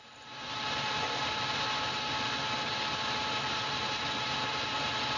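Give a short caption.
Metal lathe running and taking a turning cut on a small metal rod: a steady machine whine under the hiss of the cut.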